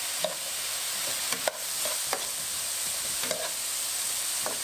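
Chopped onions sizzling in hot oil in a caldero while they are sautéed, with a steady hiss. A utensil stirring them scrapes and clacks against the pot about once a second.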